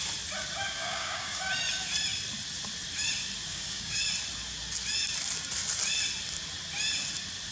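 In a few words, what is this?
animal call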